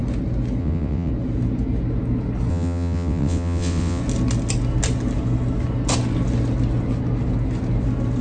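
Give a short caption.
Scattered light clicks and rustles of artificial rose stems being handled and fitted into a foam flower ball, over a steady low hum.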